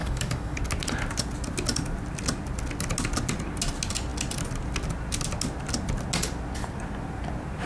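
Typing on a computer keyboard: a quick, irregular run of key clicks that stops near the end, over a low steady hum.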